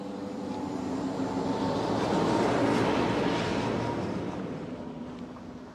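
A motor vehicle driving past on a narrow mountain road, growing louder until it is closest about three seconds in, then fading away.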